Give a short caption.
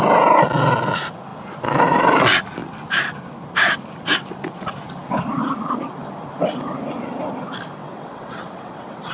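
A dog growling and barking.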